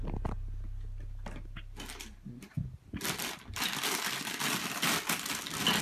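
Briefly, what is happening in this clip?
Plastic packaging rustling and crinkling as toy parts are unpacked, with small clicks of hard plastic pieces.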